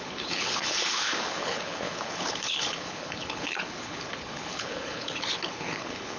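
A cat drooling under the effect of catnip, licking and gnawing at its own paw: irregular wet smacking and clicking sounds, in short spurts. A louder rustle comes about half a second in as it rolls on the carpet.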